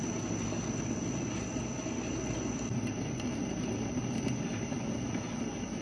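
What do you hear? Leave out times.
Metal lathe running while its cutting tool cuts a screw thread into a steel bar: steady machine noise with a thin, high, steady whine.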